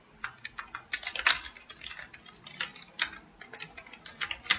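Typing on a computer keyboard: irregular runs of quick keystrokes, starting about half a second in.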